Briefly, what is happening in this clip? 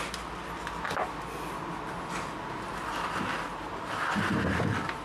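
Hand-made hunting knife slicing through sheets of paper: irregular short, crisp cuts and paper rustles.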